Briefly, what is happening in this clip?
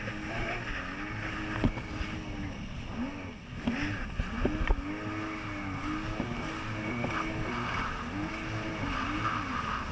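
Jet ski engine running at speed, its pitch rising and falling again and again, over the rush of wind and water spray.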